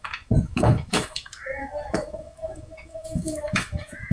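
Light clicks and knocks of plastic parts being handled: the dismantled housing of a Bosch GWS 600 angle grinder and its small replacement push switch, with a few sharp taps spread through.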